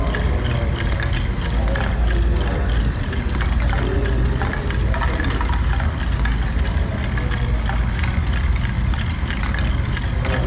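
LEGO Great Ball Contraption running: motors and gear trains whirring steadily while plastic balls click and clatter through the lifts, conveyors and tracks, in many short irregular clicks.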